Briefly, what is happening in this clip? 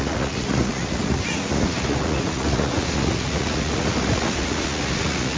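Steady rush of ocean surf with wind buffeting the camera microphone.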